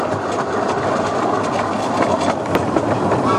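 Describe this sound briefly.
A 15-inch gauge miniature passenger train running, heard from an open carriage: a steady rumble and clatter of wheels on rail.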